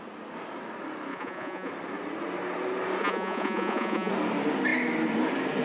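Cars speeding past in a staged chase, engines revving and pitch gliding as they accelerate by, the sound building to a peak about four to five seconds in.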